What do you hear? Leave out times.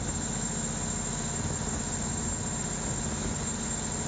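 Bangkok canal taxi boat running at speed: its engine drones loud and steady with a high whine over it, and water spray rushes along the hull.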